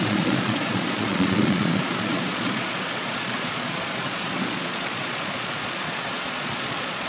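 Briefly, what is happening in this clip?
Heavy rain pouring steadily onto leaves and foliage.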